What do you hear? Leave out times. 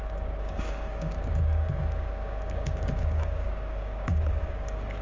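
Typing on a computer keyboard: irregular keystrokes, some in quick runs, over a steady low background hum.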